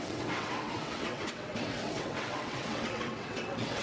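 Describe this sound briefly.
VFS5000FS vertical form-fill-seal packaging machine and its inclined bag conveyor running, a steady mechanical clatter with a hiss.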